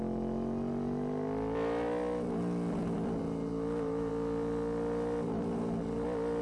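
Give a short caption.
Honda VFR800 Interceptor's V4 engine through a Two Brothers Racing aftermarket exhaust, running under load while ridden.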